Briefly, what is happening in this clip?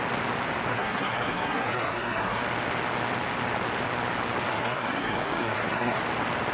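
Steady hiss and static from an AM radio receiver tuned to a distant station on 1490 AM, with no programme audible above the noise and a faint low hum underneath.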